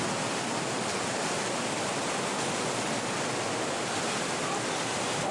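Fast-flowing floodwater rushing, a steady, even noise with no breaks, starting just after a cut.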